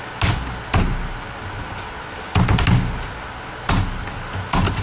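Computer keyboard being typed on in scattered keystrokes: single sharp key clicks with pauses between them, and a quick run of three about two and a half seconds in.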